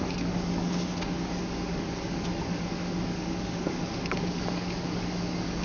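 Cabin noise inside a Boeing 777-300 rolling along the runway after landing: a steady engine and airflow hum with a held low drone, and a few light clicks and rattles from the cabin.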